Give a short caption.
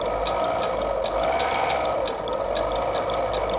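Sailrite LSZ-1 Ultrafeed portable walking foot sewing machine stitching through two thin layers of vinyl at a longer stitch length.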